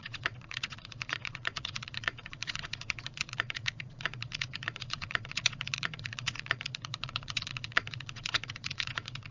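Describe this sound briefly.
Fast, continuous typing on a KBD67 MKii mechanical keyboard with NovelKeys Cream linear switches on a brass plate and GMK keycaps: a dense stream of key clacks with a few brief pauses. The switches are broken in and sound fairly even in pitch and tone.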